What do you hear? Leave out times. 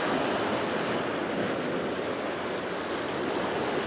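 Ocean surf washing onto a beach: a steady rushing noise that swells and eases slowly.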